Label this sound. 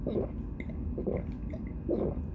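swallowing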